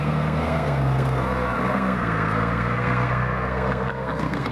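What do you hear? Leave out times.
Off-road vehicle engine running while driving, its pitch dipping and rising as the revs change, over a steady rush of driving noise.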